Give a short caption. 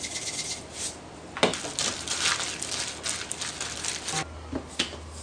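Kitchen food-preparation sounds: utensils clicking and knocking against dishes and bowls in short clusters, with several stretches of steady hiss in between.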